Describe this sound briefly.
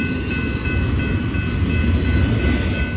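Norfolk Southern intermodal container train rolling past, its cars making a steady low rumble.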